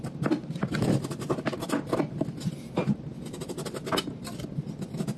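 Kitchen knife cutting the rind off a Charentais melon on a bamboo cutting board: irregular crisp cuts, scrapes and clicks of the blade through the rind, a handful of them sharper and louder.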